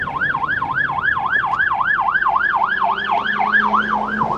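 Emergency vehicle siren on a fast yelp, its pitch rising and falling about four times a second, heard from inside a car. It grows louder over the first seconds and eases near the end.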